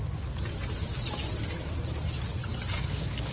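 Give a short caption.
A string of short, high-pitched animal chirps and squeaks, some sliding in pitch, with brief crackles of twigs and leaves and a steady low rumble underneath.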